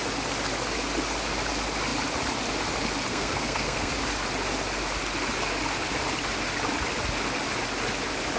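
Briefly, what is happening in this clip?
Mountain stream rushing over the lip of a waterfall and splashing down between boulders, heard close up as a steady, unbroken wash of water.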